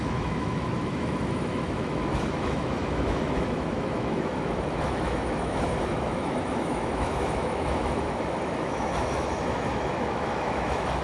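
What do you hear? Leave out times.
A commuter train moving past along a station platform.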